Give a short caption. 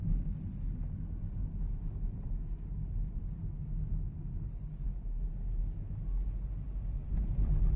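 A car driving along a highway, heard from inside the cabin: a steady low rumble of road and engine noise.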